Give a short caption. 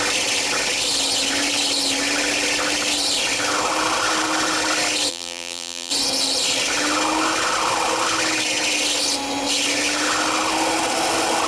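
Electric stand mixer running at high speed with a steady, slightly wavering motor hum, its beaters creaming butter and sugar in a stainless steel bowl.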